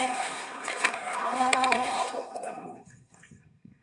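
A person's voice drawn out in two long, held notes with a slight bend in pitch. The first fades just after the start, and the second comes about a second in and lasts about a second and a half, with a few sharp clicks over it.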